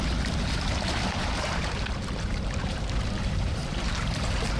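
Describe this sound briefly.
Seaside ambience: a steady rushing noise of wind on the microphone and sea water washing against the rocks of a breakwater, with swells of hiss coming and going.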